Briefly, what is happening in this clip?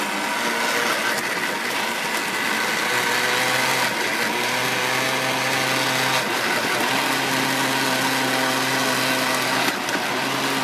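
Countertop electric blender switching on and running continuously, puréeing chopped vegetables with water. Its motor hum shifts pitch a few times as the load changes.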